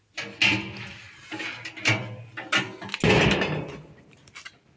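Steel cooking-chamber lid of a reverse-flow barbecue smoker being lowered and shut. A few metal clanks and rattles lead to a loud closing thud a little over three seconds in, which rings briefly.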